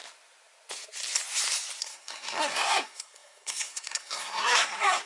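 Zipper of a child's fabric suitcase being pulled closed, rasping in two long strokes after a short quiet start.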